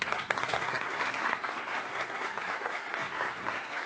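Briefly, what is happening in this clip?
Audience applauding.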